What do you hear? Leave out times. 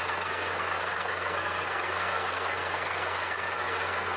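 Truck-mounted borewell drilling rig running steadily as it drills: a loud low engine hum under a broad rushing noise of air and water being blown out of the borehole.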